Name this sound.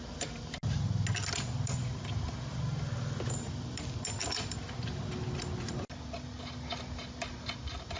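ratchet wrench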